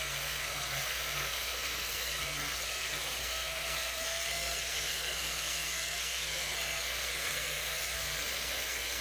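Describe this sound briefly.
Steady, loud machine noise from a running motor: a dense hiss with a faint whine that wavers slightly in pitch and a low hum underneath.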